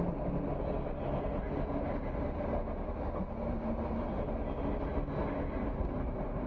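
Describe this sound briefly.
Car interior driving noise: a steady low rumble of tyres on the road with the engine humming, its pitch wavering slightly with speed.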